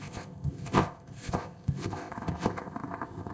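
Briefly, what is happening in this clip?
Kitchen knife chopping a green onion stalk on a wooden cutting board.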